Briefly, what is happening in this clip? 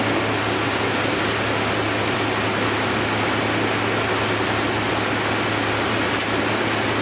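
Valasumani multicrop thresher running at a steady speed: a constant loud mechanical din with a low hum, as threshed grain streams from its outlet chute into a plastic tub.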